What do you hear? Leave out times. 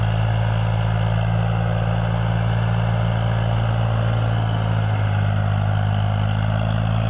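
Powertrac tractor's diesel engine running steadily under load, pulling a disc harrow through wet soil.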